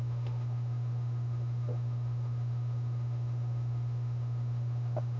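A steady low hum, with two faint short sips from a ceramic mug of goat milk, one about one and a half seconds in and one near the end.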